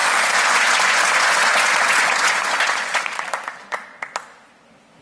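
Audience applause dying away: the dense clapping thins out after about three seconds into a few scattered claps and stops about four and a half seconds in.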